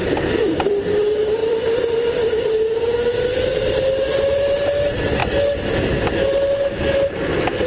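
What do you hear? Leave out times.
Go-kart motor running at speed.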